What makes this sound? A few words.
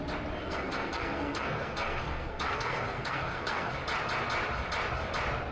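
crowd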